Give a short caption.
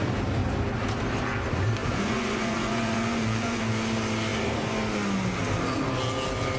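Car engine at high revs heard from inside the cabin while lapping a racetrack, with steady wind and road noise.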